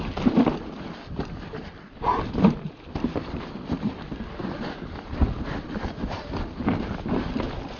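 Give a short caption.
Haibike XDURO Nduro electric full-suspension mountain bike clattering over rough, rocky trail ground. Irregular knocks and rattles come from the tyres, chain and suspension.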